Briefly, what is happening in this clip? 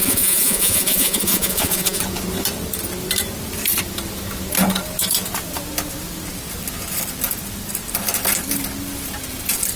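Sped-up workshop sounds of an engine being worked into place on a hoist and creeper: rapid metallic clinks and jangles of hoist chains and hand tools, with scattered knocks.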